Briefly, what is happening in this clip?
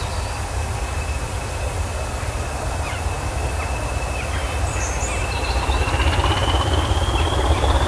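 Open countryside ambience: scattered short bird calls over a steady low rumble, with a thin high steady whine.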